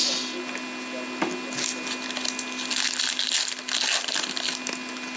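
Trading cards being shuffled and slid against one another in the hands. There are several short bursts of dry rustling from about one and a half seconds in, with a few light ticks near the end.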